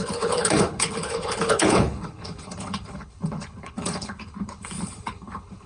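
Two sharp knocks about a second apart, then lighter scattered clicks and scrapes, from hands and tools working at a steam boiler's sight-glass fitting while the broken gauge glass is taken out.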